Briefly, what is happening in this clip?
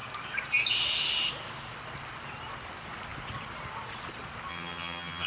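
Baltimore oriole singing: two phrases of short, clear whistled notes.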